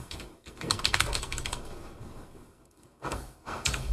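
Typing on a computer keyboard: two quick runs of keystrokes, the first about a second in and the second near the end.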